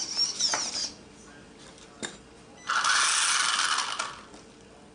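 Electric motor and drivetrain of an Axial SCX10 RC rock crawler whirring as its wheels spin for about a second and a half, the loudest sound. High, gliding squeaks in the first second.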